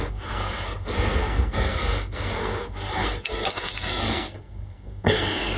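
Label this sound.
breathing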